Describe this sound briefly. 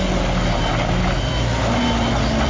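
Heavy diesel truck engine working hard with its wheels stuck in deep mud, its note rising and dipping as the throttle changes. A reversing alarm beeps steadily over it.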